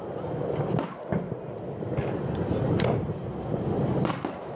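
Aerial firework shells bursting high overhead: three loud, sharp bangs a second or two apart, with fainter pops between them.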